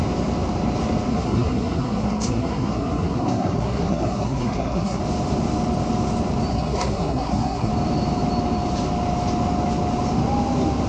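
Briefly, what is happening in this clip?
Irisbus Citelis 18 articulated city bus with an Iveco Cursor 8 inline-six diesel, idling at a stop with a steady low rumble and a whine.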